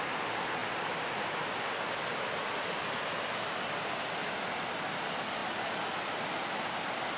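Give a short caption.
Steady rushing of a mountain river's rapids, an even wash of water noise.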